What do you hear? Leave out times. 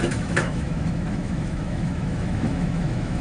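Wooden spatula stirring spinach in a nonstick wok and lifting it onto a plate.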